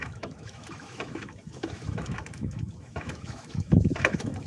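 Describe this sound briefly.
Water splashing and sloshing as a fishing net is worked by hand in shallow water. The splashing is irregular.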